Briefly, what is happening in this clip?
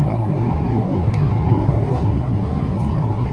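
London Underground 1972 Stock tube train running at speed through a tunnel, heard from inside the carriage: a loud, steady, deep rumble of wheels on rail echoing off the tunnel walls, with a few faint clicks.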